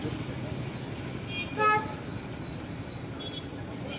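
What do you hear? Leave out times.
Vehicle horns honking in street traffic over the steady noise of passing vehicles.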